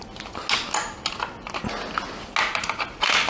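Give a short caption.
Plastic snap clips of a smoke detector's housing clicking and creaking as a screwdriver pries the case apart. A string of sharp clicks and scrapes.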